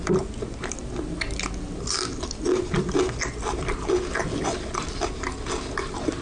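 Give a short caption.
A person chewing close to the microphone, with crisp crunches of raw red onion alongside soft food. The crunches come at uneven moments.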